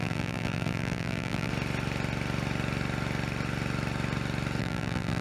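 A small engine running steadily at an even speed, with a fast, regular pulse.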